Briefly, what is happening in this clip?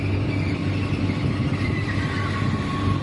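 Electric TER multiple units running into a station. First a Régiolis draws nearer, growing louder, its motor whine falling in pitch as it slows. After a sudden break, a double-deck Regio 2N runs in close by.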